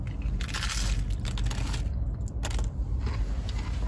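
A bite into a hard-shell Taco Bell taco, then chewing: the crisp fried corn shell cracks in several short crunches, the loudest about a second in.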